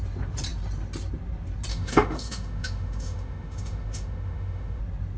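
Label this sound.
clothes hangers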